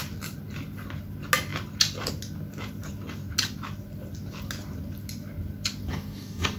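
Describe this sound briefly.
A person eating instant noodle soup with meatballs close to the microphone: chewing and soft mouth sounds.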